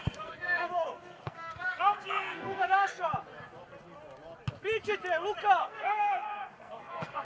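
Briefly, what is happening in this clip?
Men's voices shouting and calling out across an open football pitch during play, in bursts with short lulls, with a few sharp knocks of the ball being kicked.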